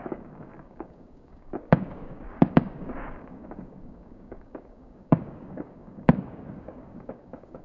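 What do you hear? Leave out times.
Distant New Year's Eve fireworks going off: many sharp bangs at irregular intervals, a few much louder than the rest, over a constant din of fainter bangs.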